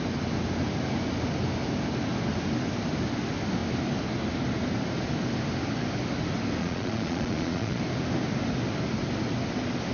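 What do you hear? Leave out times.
Steady, even machinery noise of a bottling plant's production hall, with its conveyor lines and packing machines running; no single knock or clank stands out.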